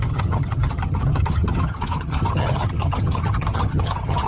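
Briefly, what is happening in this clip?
Many horses' and mules' hooves clip-clopping on an asphalt road as a group of riders walks by, a dense, overlapping patter of hoof strikes.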